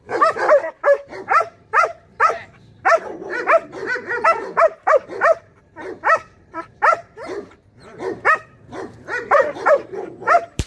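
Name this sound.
dog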